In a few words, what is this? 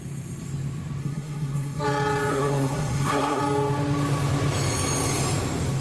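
freight train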